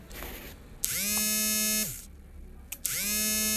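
An electric buzz that comes on and off in a regular pattern, about a second on and a second off, twice. Each buzz slides up in pitch as it starts and sinks as it stops, like a small vibrating motor spinning up and down.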